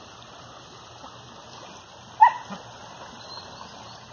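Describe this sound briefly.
Small stream running steadily over stones.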